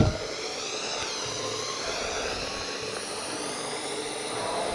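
A single thump about half a second in, then the steady hiss of compressed air blowing through an electrostatic powder-coating gun as it sprays powder onto a steel plate.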